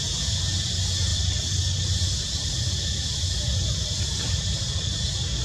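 Steady, high-pitched drone of an insect chorus, unbroken throughout, with a low rumble underneath.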